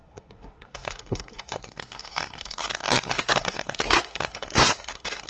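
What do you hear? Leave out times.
Trading cards being handled, flipped and slid over one another in a string of light clicks and rustles.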